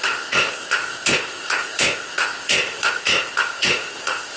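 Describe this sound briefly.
Yamaha WR250F fork leg being pumped up and down by hand.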